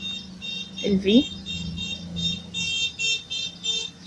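Rapid high-pitched beeping in the background, about four short beeps a second, growing louder toward the end. A brief voice sound comes about a second in, over a steady low hum.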